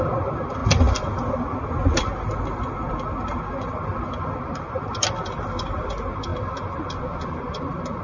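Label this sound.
ticking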